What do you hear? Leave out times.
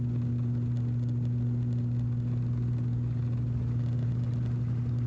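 ATR 42-600's Pratt & Whitney PW127M turboprop engines and propellers powering up for takeoff, heard from inside the cabin.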